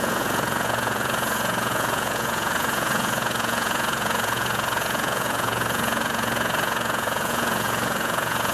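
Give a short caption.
Helicopter running on deck with its rotor turning: a steady rush of rotor and turbine noise with a constant low tone.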